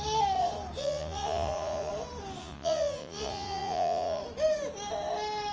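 A toddler crying, a string of drawn-out cries one after another, in protest at being made to stop playing with water.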